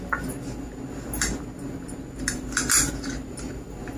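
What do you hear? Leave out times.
Scattered light clicks and taps of diced yellow bell pepper being sprinkled by hand onto pizza toppings on a baking tray.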